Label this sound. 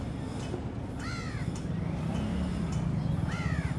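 crow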